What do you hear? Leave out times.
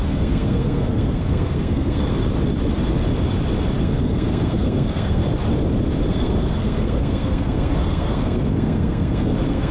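A car being driven at steady speed: continuous road and wind noise, heaviest in the low range.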